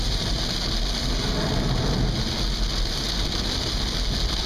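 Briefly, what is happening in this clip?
Rain and wet-road tyre hiss, heard inside a moving car in a thunderstorm.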